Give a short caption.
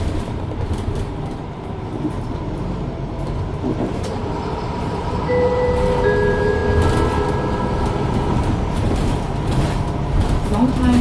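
Inside a Mercedes-Benz Citaro 2 LE city bus, its Daimler OM 936 h diesel engine and ZF automatic gearbox working under load.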